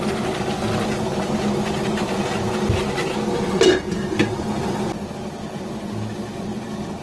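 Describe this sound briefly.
Steady rumble and hiss of water boiling under a stainless steel steamer pot.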